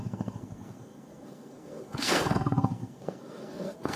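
Male lion roaring at close range, three loud calls about two seconds apart, each starting suddenly and trailing off in pulses. It is a show of anger at the people at its cage, as the visitors take it.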